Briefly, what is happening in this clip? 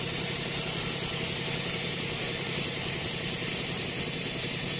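Sawmill bandsaw running steadily, its blade cutting lengthwise through a teak log: a steady machine drone with a high hiss of the cut over it.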